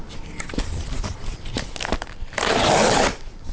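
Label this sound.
box cutter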